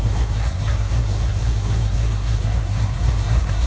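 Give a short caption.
GM LSA supercharged 6.2-litre V8 running at a steady idle.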